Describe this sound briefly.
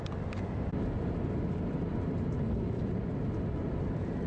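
Taxi driving on a highway, heard from inside the cabin: a steady low rumble of road and engine noise.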